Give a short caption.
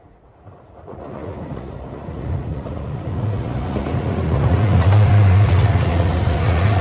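JR Shikoku 2700 series three-car diesel railcar train passing at speed.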